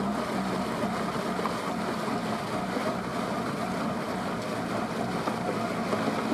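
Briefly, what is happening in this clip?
Off-road 4x4's engine running under load, its pitch rising and falling repeatedly as the throttle changes, under a constant rush of tyre and terrain noise.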